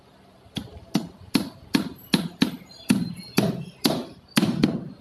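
Claw hammer striking a wooden shuttering (formwork) box: about ten quick blows, two or three a second, starting about a second in.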